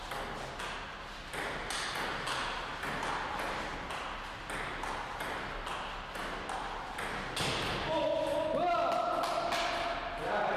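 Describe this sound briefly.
Table tennis rally.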